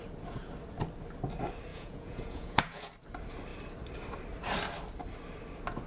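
Small knife cutting a celery stalk on a plastic cutting board: a few sharp taps, the loudest about two and a half seconds in, and short crisp rasps near the end as the stalk is cut and split.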